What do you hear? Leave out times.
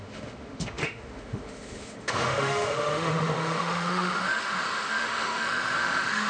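A few clicks as the blender jar is handled.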